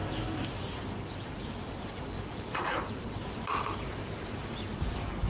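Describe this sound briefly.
A knife cutting the crusts off slices of white sandwich bread on a plastic cutting board: a few short, soft cuts.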